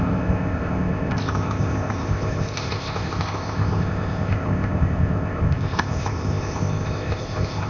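Steady low rumble of background noise, with a few faint ticks.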